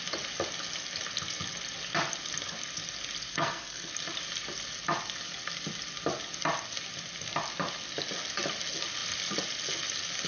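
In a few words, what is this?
frying onions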